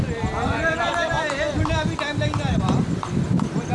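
Cricket players' voices calling out on the field, with several sharp clicks in the second half.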